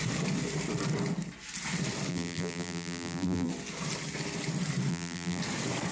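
A heap of tulip and daylily bulbs being stirred and mixed by hand, a continuous rustling and knocking that swells and dips every couple of seconds.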